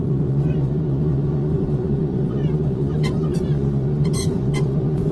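Steady low engine and road drone heard from inside a moving vehicle, with a few faint high chirps and light ticks in the second half.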